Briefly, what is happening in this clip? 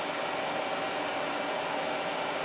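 Steady background noise of a machine shop: an even hiss with a faint mechanical hum.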